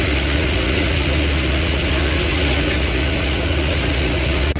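A passenger ferry's engine running steadily, a low drone with a hum, over the rushing hiss of water and wind past the boat. There is a brief break near the end.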